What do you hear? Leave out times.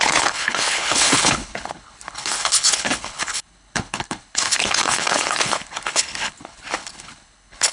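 Paper and clear tape crinkling and rustling as a handmade paper blind bag is opened and its taped paper squishy is handled and squeezed.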